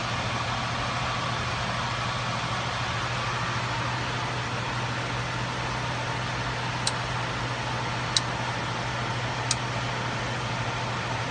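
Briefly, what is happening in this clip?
Steady cockpit noise of a Bombardier Global 6000 business jet in high-altitude cruise: an even rush of airflow over a low hum.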